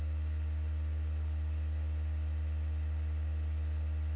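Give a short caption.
Vibration shaker driving the silicone-oil bath of a walking-droplet experiment, giving a steady low hum with fainter higher overtones.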